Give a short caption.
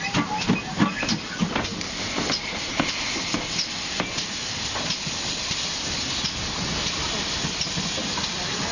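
GWR 4575-class small prairie tank locomotive No. 5526 pulling away under steam.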